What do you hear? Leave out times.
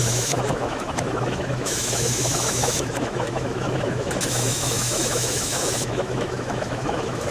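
AC TIG welding arc on aluminum body panels.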